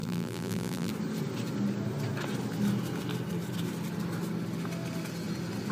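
Paper rustling and crinkling in faint short ticks as hands shape the folds and wings of an origami paper crane, over a low steady background hum.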